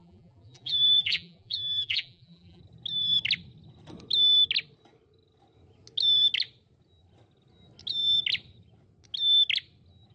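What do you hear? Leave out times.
Red-headed tailorbird (prenjak kepala merah) calling over and over.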